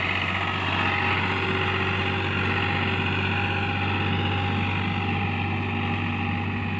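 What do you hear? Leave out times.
Farmtrac Champion tractor's diesel engine running steadily under load as it drags a rear blade through sandy soil.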